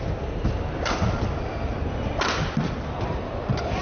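Badminton racket strikes on a shuttlecock during a rally: two sharp cracks about a second and a half apart, with softer thuds of footwork on the court over the steady noise of an arena crowd.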